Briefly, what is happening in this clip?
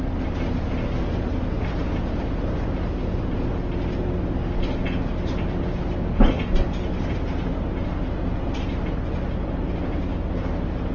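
Front-mounted engine of a Yangtze River Jingcheng city bus running steadily, heard from inside the bus, with a low rumble.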